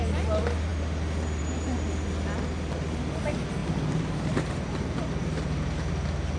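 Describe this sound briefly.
City street ambience.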